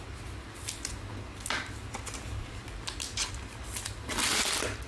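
Trading cards and plastic card holders being handled: scattered light clicks and taps, with a brief sliding rustle about four seconds in, over a steady low hum.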